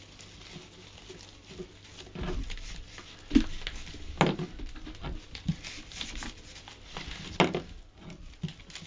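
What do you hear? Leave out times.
Dried hydrangea flower heads rustling and crinkling as they are pressed and wound onto a straw wreath ring by hand. Several sharp knocks come in between.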